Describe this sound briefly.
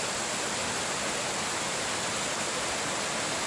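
Swollen mountain stream rushing over rocks, a loud steady whitewater rush close by; the stream is running high after a typhoon.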